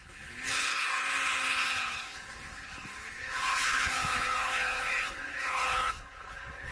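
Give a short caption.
Snowmobile engines revving.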